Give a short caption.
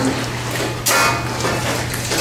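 Metal clanks and rattles.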